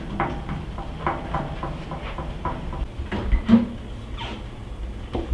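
Wooden spatula scraping and knocking against the sides of an aluminium pot as diced tripe and potatoes are stirred, a stroke about every second. Later there are a few irregular knocks and clatters of an oven door and a metal baking tray being handled.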